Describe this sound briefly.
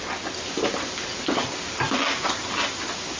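Close-miked chewing of creamy bowtie pasta salad.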